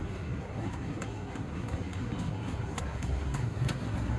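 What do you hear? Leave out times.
Steady low rumble of a running engine, with faint scattered clicks and scrapes of trowels working wet concrete.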